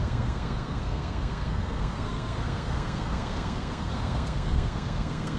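Steady low rumble of outdoor background noise, in the manner of distant traffic, with two faint small clicks near the end.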